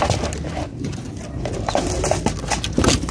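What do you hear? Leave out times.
Helmeted guineafowl pecking at a plastic seed container and scuffling on a wooden stump: a run of sharp irregular taps and knocks.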